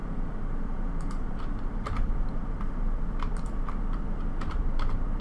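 Computer keyboard keys and mouse clicks tapping at irregular intervals, entering Blender shortcuts, over a steady low hum.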